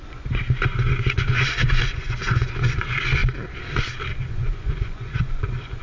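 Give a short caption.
Muffled handling noise from a GoPro sealed in its waterproof housing as it is gripped and carried.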